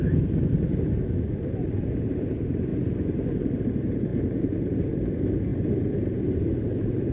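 Motorcycle engine running steadily at low speed, heard from on board the bike.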